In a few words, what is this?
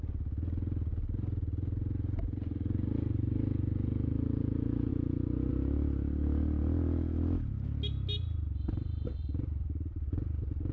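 vehicle engine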